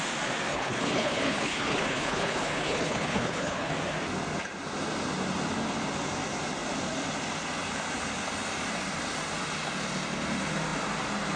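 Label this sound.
bus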